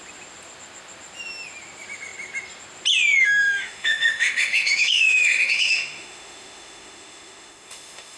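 Whistling kite calling: a loud descending whistle about three seconds in, a quick run of short rising notes, then a second descending whistle, lasting about three seconds in all. Fainter, thinner bird notes come a little before it.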